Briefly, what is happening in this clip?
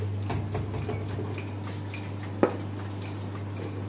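Clay kulhad cups and tools being handled, making scattered sharp clinks and knocks against a steady low electric hum from the workshop machinery.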